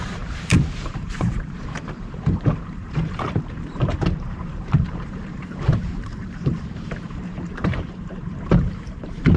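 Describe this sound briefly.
Small waves slapping irregularly against a fishing boat's hull, heard as uneven short knocks over a low, steady hum.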